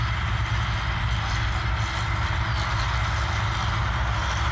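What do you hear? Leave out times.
Distant John Deere 8320 tractor's six-cylinder diesel running steadily while pulling a large square baler.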